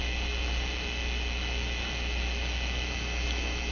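Steady low electrical mains hum with a faint hiss, unchanging throughout.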